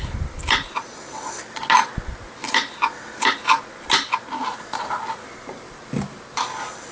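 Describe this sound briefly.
Kitchen knife slicing strawberries on a plastic cutting board.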